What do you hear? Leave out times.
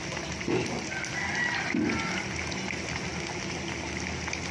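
Battered banana slices deep-frying in hot oil: a steady sizzle with scattered crackling pops.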